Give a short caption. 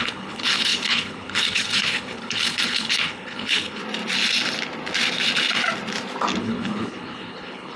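Kitchen knife shredding a head of cabbage on a wooden cutting board.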